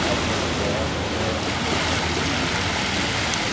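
Steady outdoor rushing noise, even throughout with no distinct events.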